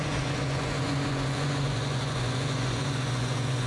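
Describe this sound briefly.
A Ford tractor's diesel engine runs hard at full throttle, pulling a weight-transfer sled.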